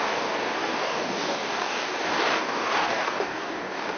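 Small surf washing in at the shoreline, a steady rush of water that swells briefly a little past halfway.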